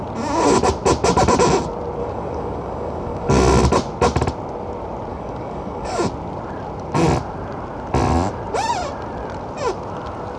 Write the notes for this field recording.
singing tree in a wind. the first part is recorded with small omni mics, the second part with LOM geophone